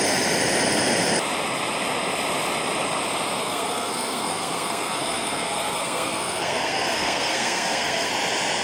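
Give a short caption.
MAP gas torch burning with a steady rushing hiss as its flame heats a steel glue-in bolt to soften the glue.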